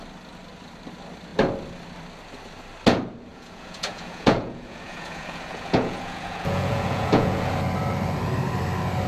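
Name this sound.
diesel engine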